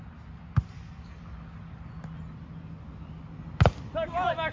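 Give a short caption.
Volleyball being hit during a beach volleyball rally.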